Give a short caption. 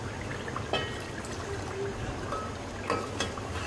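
A metal slotted spoon stirring a thick masala in an aluminium pot, scraping and clinking sharply against the pot's sides about half a dozen times, over a low frying sizzle.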